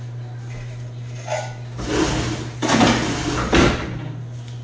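Clattering and handling noise at a kitchen counter about two seconds in, ending in a sharp knock, over a steady low hum.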